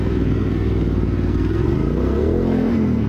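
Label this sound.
motorcycle engine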